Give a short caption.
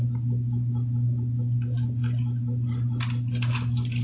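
A steady low hum with scattered, irregular faint clicks and taps.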